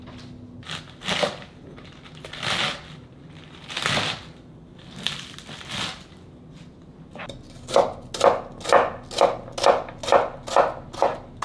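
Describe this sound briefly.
Kitchen knife chopping napa cabbage on a cutting board.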